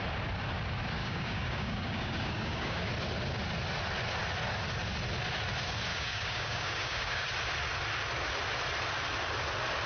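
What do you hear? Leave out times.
Boeing 777 with GE90 engines landing on a wet runway: a faint jet whine on the approach.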